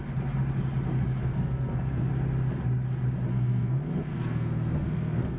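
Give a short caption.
Car engine with Texas Speed long-tube headers, heard from inside the cabin while driving: a steady exhaust drone.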